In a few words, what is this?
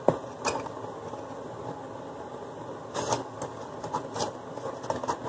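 measuring spoon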